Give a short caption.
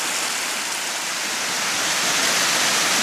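Shallow brook running over its muddy bed.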